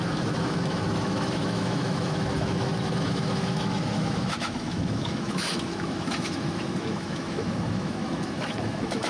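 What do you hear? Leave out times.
Sounds on board a small boat at sea: a steady low rumble with a faint hum, wind and water.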